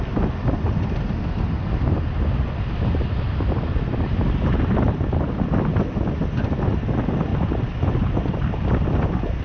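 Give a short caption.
A car driving along a road: a steady low rumble of tyre and road noise with engine, and wind buffeting the microphone.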